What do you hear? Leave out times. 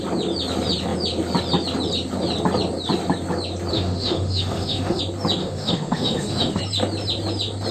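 Hand-milking a cow.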